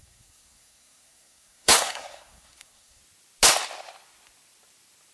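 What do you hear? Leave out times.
Gunfire.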